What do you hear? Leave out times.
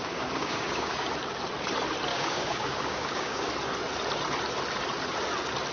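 Mountain stream rushing over rocks, a steady wash of running water.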